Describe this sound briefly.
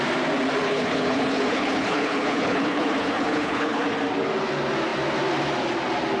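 NASCAR stock cars' V8 engines at racing speed on the track.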